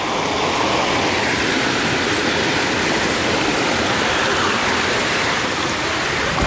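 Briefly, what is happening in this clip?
Shallow creek water running over rocks, a steady rush.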